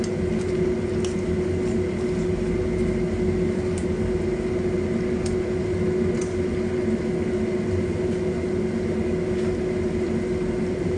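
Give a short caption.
Spring rolls deep-frying in a pot of oil, the oil bubbling and sizzling steadily, under a constant appliance-like hum with one steady tone.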